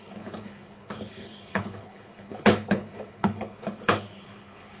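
A drinking glass pressed and pounded into soft eggplant pulp on a plate to mash it into a paste, giving about eight or nine irregular knocks as the glass bottom strikes through to the plate. The loudest knocks come near the middle and about four seconds in.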